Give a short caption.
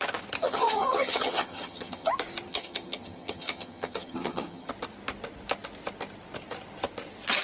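Fingernails picking and scratching at packing tape on a cardboard box: many irregular clicks and taps.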